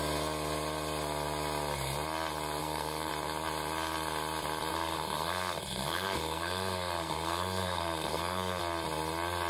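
A loud engine running with a steady pitch, dipping briefly about one and a half seconds in. From about five and a half seconds in it revs up and down over and over, a little more than once a second.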